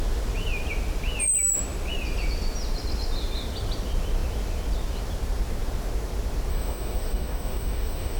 Sasino summer house - morning porch ambience
calm, sunny morning porch ambience in the summer house. (roland r-07)
powiat wejherowski, pomorskie, RP, June 2019